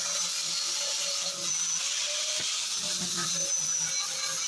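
Handheld angle grinder grinding a serrated steel vise jaw plate: a steady, high grinding hiss that eases briefly about one and a half seconds in.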